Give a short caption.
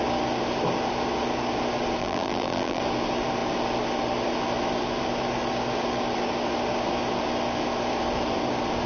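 A steady hum with hiss, like a fan or appliance running.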